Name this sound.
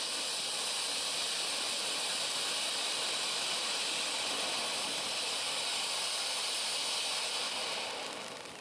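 firework fountain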